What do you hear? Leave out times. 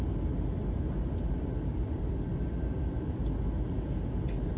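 Airbus A321 airliner cabin in flight: a steady low rush of engine and airflow noise.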